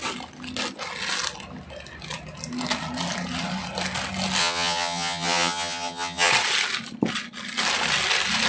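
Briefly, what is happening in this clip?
Grey plastic poly mailer bag crinkling and rustling as it is handled, cut open with scissors and pulled apart.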